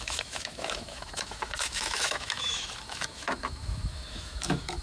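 A run of about a dozen sharp clicks and light rattles from small parts and their packaging being handled by hand, busiest in the first half.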